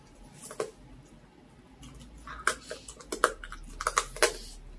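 Dachshund eating a whole raw duck: wet tearing and a run of sharp crunching clicks as its teeth work through the flesh and bone. The clicks come once about a second in, then bunch together between about two and a half and four and a half seconds in.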